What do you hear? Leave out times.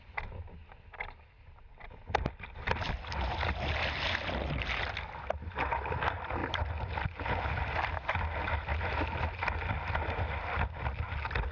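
Water rushing and splashing against a kiteboard as it planes, mixed with wind buffeting the camera mounted on the board.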